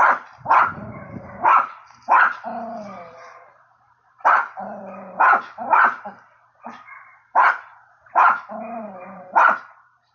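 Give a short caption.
Small dog barking repeatedly: about a dozen sharp barks in two runs.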